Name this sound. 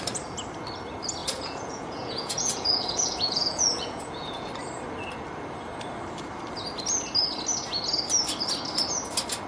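songbird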